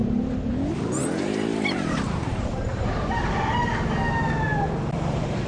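Motor vehicle engine revving up and back down about half a second in, then running steadily. A high, slightly falling held tone sounds over it for a second or so in the middle.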